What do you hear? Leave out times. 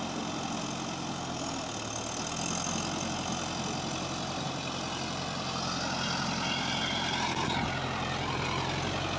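Diesel tractor engine running under steady load while its rear rotavator churns through the flooded, muddy paddy field during puddling.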